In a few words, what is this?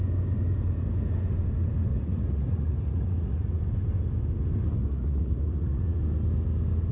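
motorcycle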